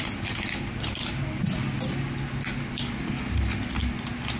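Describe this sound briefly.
Folded paper banknotes being unfolded, flattened and counted by hand: irregular crinkling and rustling of the bills, with a few sharper crackles, over a steady low hum.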